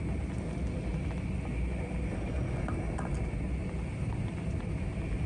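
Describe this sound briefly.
Portable butane gas stove burning steadily under a pot of boiling instant noodles, a constant low rumble and hiss.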